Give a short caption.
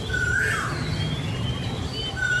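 Birds calling.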